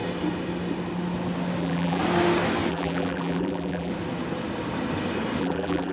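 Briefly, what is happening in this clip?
TGV Duplex double-deck high-speed train rolling past along a station platform, a steady rumble of wheels on rail.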